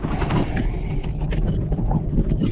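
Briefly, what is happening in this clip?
Wind buffeting the camera microphone of a mountain bike riding fast downhill.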